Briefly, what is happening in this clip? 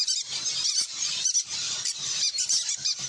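A flock of green-cheeked conures, adults and young together, squealing and chattering in a shrill, continuous chorus.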